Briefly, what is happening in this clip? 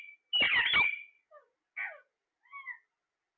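Parakeet calls: three loud, sharp calls in quick succession, the third a rapid cluster.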